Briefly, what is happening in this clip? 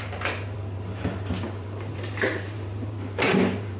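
Clicks and knocks from loading a front-loading washing machine: the detergent drawer is handled and a plastic detergent bottle is set down, over a steady low hum.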